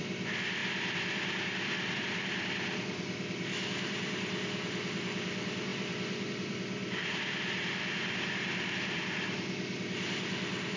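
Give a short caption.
Pneumatic sheet bending machine with 100 × 300 mm air cylinders cycling.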